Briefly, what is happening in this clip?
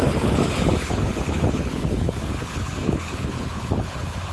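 Wind buffeting the microphone over cars and a Jeep wading through street-deep floodwater, with water washing and splashing.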